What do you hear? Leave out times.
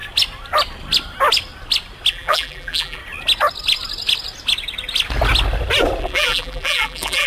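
Blue-winged teal calling.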